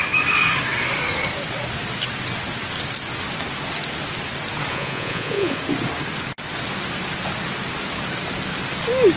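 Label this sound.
rain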